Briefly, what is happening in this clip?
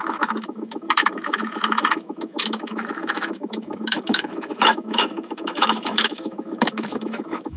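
Phillips screwdriver backing out the small screws that hold a plastic side panel on a Behringer X32 mixing console: a steady run of short clicks and scrapes, metal working against metal and plastic.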